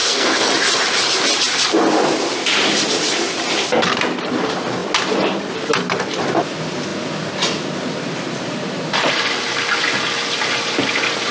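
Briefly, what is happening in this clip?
Tap water running and splashing while scallop shells are scrubbed, with sharp knocks of shell on shell and on the steel sink.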